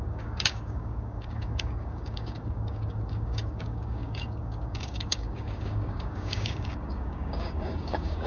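Wind rumbling on the microphone, with scattered clicks, scrapes and rustles of a pup tent's canvas and its pole being handled as the front awning is taken down and the tent closed. Two sharper clicks stand out, about half a second in and about halfway through.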